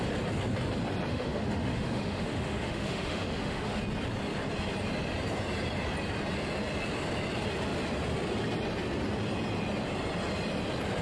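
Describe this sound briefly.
Intermodal freight train cars, trailers and double-stack containers, rolling past close by: a loud, steady run of steel wheels on the rails with no pause.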